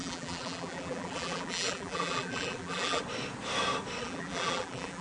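Close-miked eating sounds: wet chewing of a mouthful of scorched-rice soup and green onion kimchi, in a steady rhythm of about one chew every three-quarters of a second. A sharp click comes just after the start.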